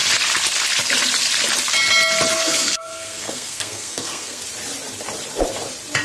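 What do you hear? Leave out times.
Oil frying loudly in an aluminium pan while a metal spoon stirs.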